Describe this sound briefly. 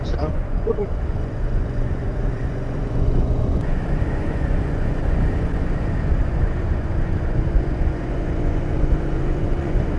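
Royal Enfield Interceptor 650 parallel-twin engine running under way, with steady wind rush on the microphone. The engine note drifts up and down a few times with the throttle.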